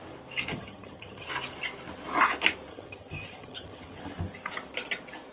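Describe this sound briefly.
Bone folder rubbing along the score lines of a sheet of cardstock to crease the folds: a run of irregular, short, dry scraping strokes, with the paper sliding on the craft mat.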